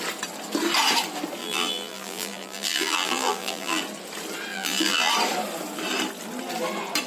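A ladle stirring a thick chicken masala around a metal pot, scraping through it in sweeps about every two seconds, with a few sharp taps against the pot near the end.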